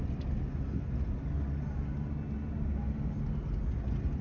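Vehicle driving along a dirt road, heard from inside the cabin: a steady low rumble of engine and tyres.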